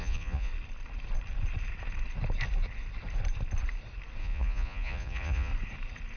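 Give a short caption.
Mountain bike rolling over a rough, rocky dirt trail: a continuous run of irregular knocks and rattles from the tyres and bike over the cobbles, under a low rumble.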